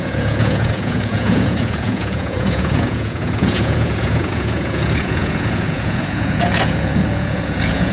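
Mahindra 575 DI tractor's diesel engine running steadily as it pulls a trailer loaded with soil, with a single sharp knock about two-thirds of the way through.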